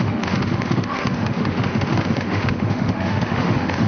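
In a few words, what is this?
crowd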